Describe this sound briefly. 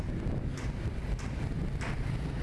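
Outdoor construction-site background: a steady low rumble with scattered clicks and scrapes, and voices in the background.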